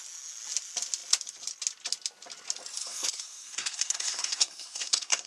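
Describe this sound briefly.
Fishing reels cranked and clicking as anglers fight hooked albacore tuna: rapid, irregular ticks and ratcheting over a steady high hiss.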